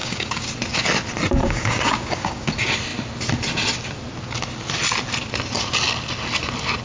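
Trading cards being handled: faint, irregular rustling and flicking of card stock as cards are put down and a handful picked up and fanned out, with one sharper knock about one and a half seconds in.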